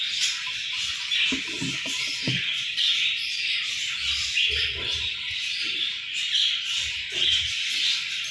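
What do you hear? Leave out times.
Budgerigars chirping and chattering without pause, many birds at once, with occasional soft rustles.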